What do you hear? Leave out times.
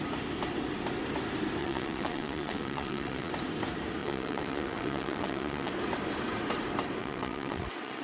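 A coupled set of VL10U and VL11.8 electric locomotives running light past at close range.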